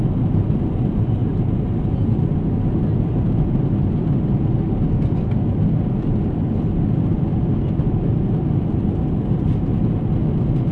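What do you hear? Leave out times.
Steady airliner cabin noise of a Boeing 777-300ER at cruise altitude: an even, deep rush of airflow and engines that does not change.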